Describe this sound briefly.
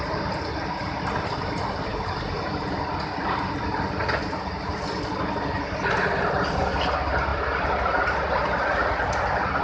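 Sugarcane crushing mill machinery running.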